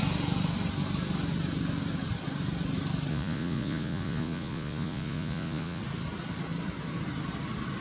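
An engine running steadily nearby with a low, even hum, and two faint clicks about three and four seconds in.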